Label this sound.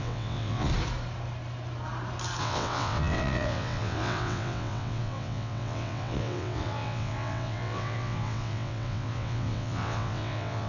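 balance beam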